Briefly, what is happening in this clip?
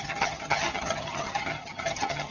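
Wire balloon whisk beating egg-yolk batter in a glass bowl.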